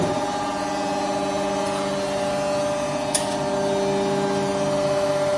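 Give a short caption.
Die casting machine running: its electric motor and hydraulic pump give a steady hum of several held tones.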